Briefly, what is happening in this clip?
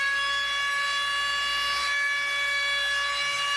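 Dremel rotary tool with a small cut-off wheel running at high speed, a steady high whine, grinding a slot into a stripped Phillips screw head so that a flathead screwdriver can turn it out.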